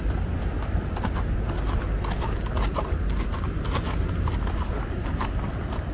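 Horse's hooves walking on a gravel path: irregular clip-clop steps, a few a second, over a steady low rumble.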